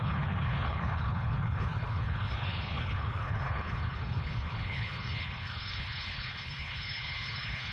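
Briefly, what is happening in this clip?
Jet aircraft engines.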